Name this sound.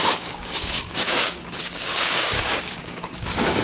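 packing wrap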